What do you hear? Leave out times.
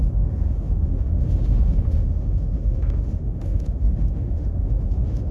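Wind buffeting the microphone outdoors: a steady low rumble throughout.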